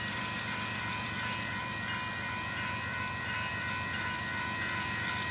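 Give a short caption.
Diesel locomotives of an approaching Union Pacific freight train rumbling steadily.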